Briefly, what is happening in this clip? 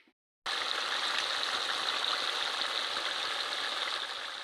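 Chicken curry sizzling in a pot over a wood fire.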